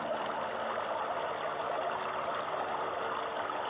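Creek water running steadily, a soft even rush.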